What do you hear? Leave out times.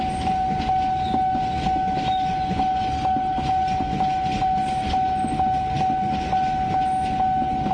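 Railway level-crossing warning alarm sounding one steady high tone while a KRL Commuter Line electric train rolls through the crossing, its wheels rumbling on the rails.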